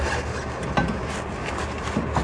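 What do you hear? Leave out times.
Metal clanks and knocks of a long pry bar levering a new rear strut's lower end down into position in a 2014 Jeep Compass's rear suspension.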